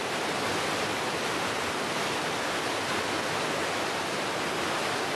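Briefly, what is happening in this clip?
Hudson Brook's water rushing through a narrow marble gorge.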